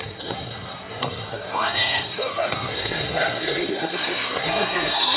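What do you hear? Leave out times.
A volleyball bouncing several times on a hardwood gym floor, with thuds and shoe squeaks echoing in the hall, over the voices of players and spectators.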